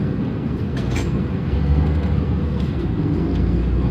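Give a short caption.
Cummins ISM diesel engine and ZF six-speed automatic transmission of a 2007 New Flyer D40LF city bus under way, heard from inside the passenger cabin: a steady low drone with a whine that rises and falls with speed, and scattered clicks and knocks.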